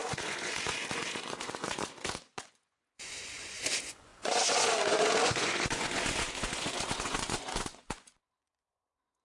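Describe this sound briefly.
A 1000-shot Klasek flash-powder firecracker chain going off inside a closed steel ammo can as a dense, rapid crackle of bangs.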